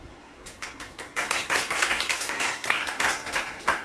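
A small group of people clapping their hands in applause, starting about a second in, thickening, and stopping shortly before the end.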